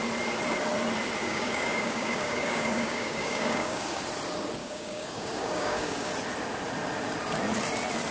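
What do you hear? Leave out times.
Shark Lift-Away upright vacuum cleaner running steadily with a constant whine as it is pushed over rug and carpet.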